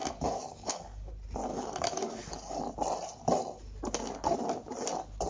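Plastic cups being slid and knocked about on a hard floor as they are shuffled, with a dog sniffing and nosing at them; a run of short irregular scrapes and clicks.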